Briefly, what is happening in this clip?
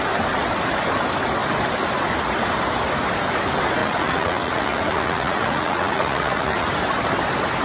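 Small, shallow mountain stream running over rocks and pebbles: a steady, bubbly rush of water.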